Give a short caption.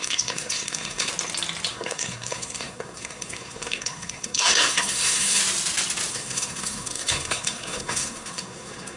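Hot fat and meat juices sizzling and crackling in a just-used frying pan, slowly dying down.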